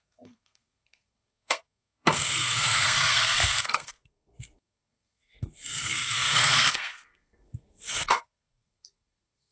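A knife slicing through a block of kinetic sand: two long crumbling, scraping cuts of about a second and a half each, with a sharp tap of the blade before the first and after the second.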